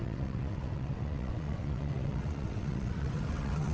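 Steady traffic noise from vehicles running along a busy city road, a continuous low rumble.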